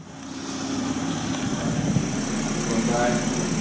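A car engine running steadily, fading in over the first second, with a faint voice near the end.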